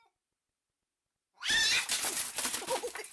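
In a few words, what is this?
cat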